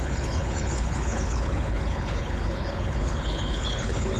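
Steady low rumble of road traffic, with a few faint bird chirps. Near the end a steady hum with several pitches comes in.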